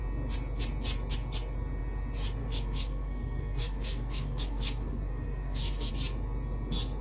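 Handheld pet nail grinder (a 'dog Dremel') running with a steady hum. It is broken by short gritty scratches each time the spinning drum touches a puppy's claw, in groups of three to five touches every second or two.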